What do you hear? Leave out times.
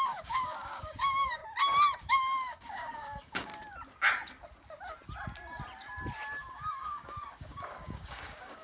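Young Belgian Malinois puppies, about three and a half weeks old, whining and yipping.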